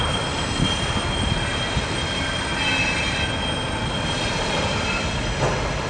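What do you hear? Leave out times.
Double-stack intermodal container train rolling past, with steel wheels squealing in thin high tones.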